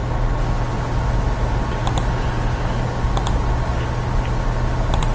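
Three sharp clicks at a computer, each a quick pair of ticks, spaced a second or two apart, over a steady low hum.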